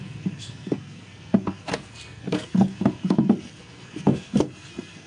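Hard plastic knocks and clicks as a new twin-tub washing machine gearbox with its plastic pulley is handled and pushed into place against the tub base: an irregular run of about a dozen sharp taps, bunched closely together around the middle, with one more near the end.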